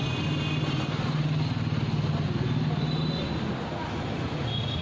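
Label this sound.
motorcycle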